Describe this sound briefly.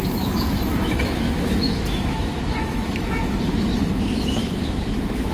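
Steady low background rumble of city ambience, with faint scattered clicks and knocks.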